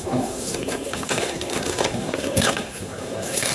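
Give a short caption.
Paper and plastic packaging of a Beyblade top being handled and unwrapped: irregular crinkling and rustling with sharp crackles throughout.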